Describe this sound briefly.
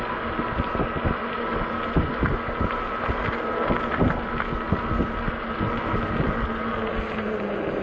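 Ecotric 20-inch e-bike under way: a steady whine from its electric hub motor over tyre and road noise.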